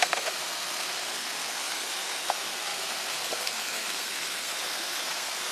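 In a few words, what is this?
stream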